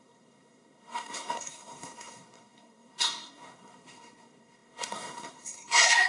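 Guinea pig in a hay-lined cage: a few brief rustles, then near the end a loud, high-pitched, wavering squeal starts. It is the wheek guinea pigs typically give when they expect food.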